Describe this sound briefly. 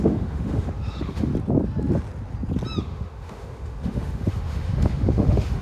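Skateboard wheels rolling over asphalt and paving slabs: a loud, uneven rumble that swells and fades, with sharp clicks as the wheels cross cracks and joints.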